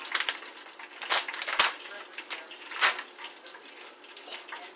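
Dry cookie mix pouring from a plastic pouch into a stainless steel mixing bowl, a rustling pour broken by a few sharp crinkles of the pouch.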